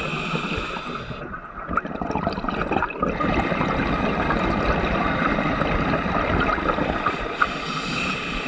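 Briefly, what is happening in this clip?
Underwater sound on a scuba dive.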